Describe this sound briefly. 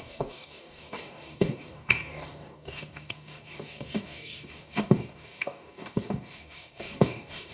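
Wooden rolling pin rolling paratha dough out on a floured wooden board: soft rubbing and scraping with scattered knocks of wood on wood as the pin is pushed back and forth.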